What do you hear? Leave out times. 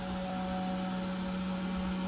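Upgraded linear modules of a Snapmaker 2.0 A350 moving the print head and gantry.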